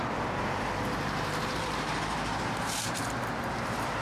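Steady outdoor background of distant road traffic, with a brief higher hiss about three seconds in.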